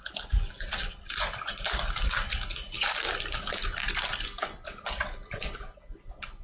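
A foil trading-card pack wrapper being torn open and crinkled by hand, a dense run of irregular crackles that stops about five and a half seconds in.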